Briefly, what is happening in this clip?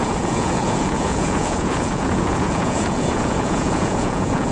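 Running noise of a passenger express train at speed, heard through an open coach window: a steady rumble of wheels on the rails with the clickety-clack of rail joints.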